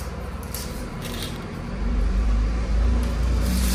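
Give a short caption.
A window screen frame and its mesh being handled on a concrete floor, with scattered taps, clicks and rustles as the frame is shifted and the spline is pulled from its channel.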